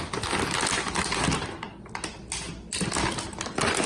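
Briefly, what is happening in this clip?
Plastic Dentastix treat bag crinkling and rustling as hands dig in and pull a chew out.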